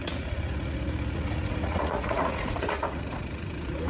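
Tipper truck's engine idling steadily with the bed raised, with a steady whine in the first half. From about halfway through come several loud clattering knocks of stones.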